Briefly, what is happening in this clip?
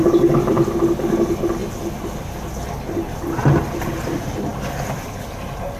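Kitchen tap running steadily into a stainless steel sink while hands wash watercress in salted water.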